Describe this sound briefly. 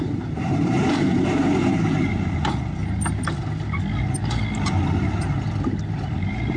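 Komatsu bulldozer's diesel engine running steadily.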